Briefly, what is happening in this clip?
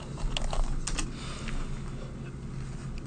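Typing on a computer keyboard.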